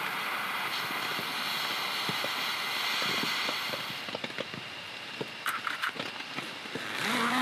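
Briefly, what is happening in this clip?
Rain pattering on a camping tent shelter: a dense run of small drop ticks over a steady hiss, broken by a few louder knocks.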